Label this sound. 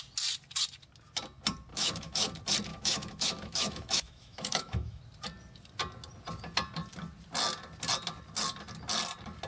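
ratchet wrench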